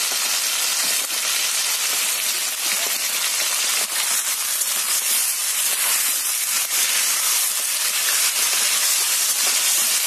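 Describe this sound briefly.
Chicken pieces and halved tomatoes sizzling in hot oil in a kadai, a steady frying hiss, with a few light knocks and scrapes as a spatula stirs the pan.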